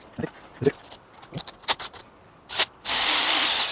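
A few light knocks and clicks of metal being handled and set in place, then, about three seconds in, a cordless drill starts boring into the hardwood leg through a steel drill guide, a steady noisy cutting sound lasting about a second.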